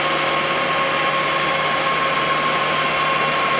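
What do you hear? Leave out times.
Steady mechanical whirr of ramp equipment beside an MD-11 freighter.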